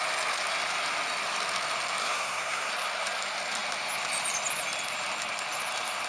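Märklin HO model train running on the layout: the locomotive's motor and gearing whirr steadily under the rolling noise of wheels on the track, with light scattered clicks.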